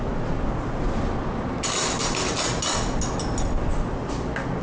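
Kitchen utensils clattering: a quick run of clicks and knocks starting about two seconds in and lasting about two seconds, then two more light clicks near the end.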